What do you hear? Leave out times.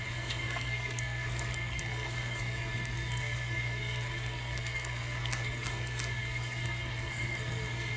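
Small belt-driven electric motor running the rollers of a miniature sugarcane juicer, a steady hum with a thin high whine.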